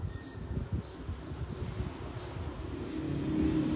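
Low background rumble with no speech, and a faint hum that grows louder over the last second.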